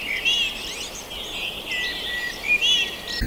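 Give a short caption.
Birds chirping.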